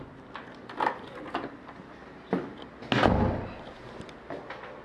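Footsteps in sneakers on a wooden floor, a few knocks spaced about a second apart, with a louder, heavier thump about three seconds in.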